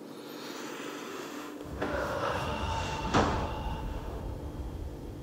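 A wooden door being shut and bolted, with one sharp metallic click about three seconds in, over faint room noise.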